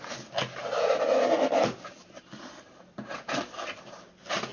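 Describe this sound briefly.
A cardboard shipping box being cut and opened by hand: tape slit, flaps pulled back and cardboard handled, with scraping, rustling and irregular sharp clicks and knocks.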